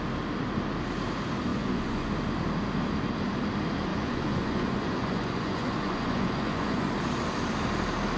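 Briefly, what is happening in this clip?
Railway noise on a station platform: a ScotRail Class 385 electric multiple unit running.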